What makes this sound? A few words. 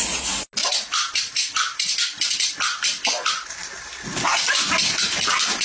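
dog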